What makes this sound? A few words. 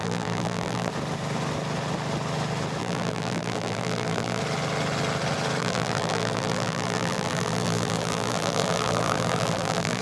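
helicopter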